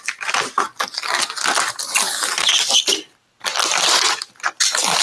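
Protective plastic film being peeled off an acrylic 3D-printer enclosure door panel, crackling and crinkling in irregular bursts, with a short pause a little past the middle.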